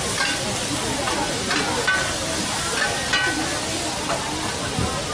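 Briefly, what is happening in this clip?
Noodles and an egg sizzling steadily on a large flat frying pan, while metal spatulas clink and scrape against the pan several times as the noodles are stirred and turned.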